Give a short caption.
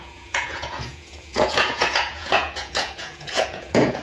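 A deck of oracle cards being shuffled and handled: irregular clusters of short slaps and clicks, with pauses in between.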